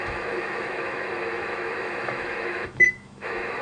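Whistler TRX-2 scanner's speaker putting out steady radio static with the squelch set too low to shut it off. About three seconds in, a short high keypress beep, then a brief cut-out before the hiss returns.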